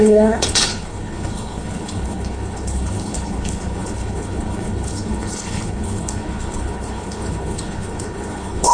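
Masala gravy for a fish curry coming to the boil in a kadai, a steady sizzling, bubbling hiss. Near the end come two sharp metal clinks of steel utensils.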